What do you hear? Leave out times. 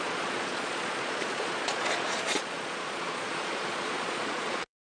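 A steady rushing hiss, with a few light metal clinks of steel camp tableware being handled.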